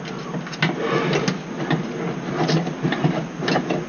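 Hands working around a Premier garbage disposal under a sink: scattered light clicks and knocks, with one sharper click about a second in.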